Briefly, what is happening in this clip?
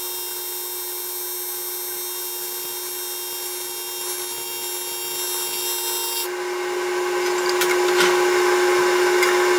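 AC TIG welding arc on aluminium, a PrimeWeld 325X, tacking and welding the joint: a steady, high-pitched electrical buzz.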